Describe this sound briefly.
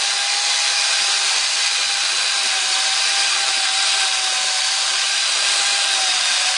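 Angle grinder converted into a mini chainsaw, its chain cutting down through a beam of ironwood: a steady high motor whine over the rasp of the chain in the wood.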